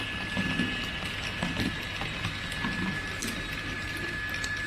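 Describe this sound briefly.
Model railway freight wagons rolling past, their wheels clicking and knocking faintly and unevenly over rail joints and points, over a steady thin high tone.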